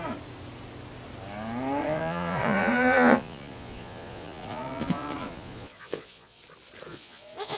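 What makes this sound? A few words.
goose, cow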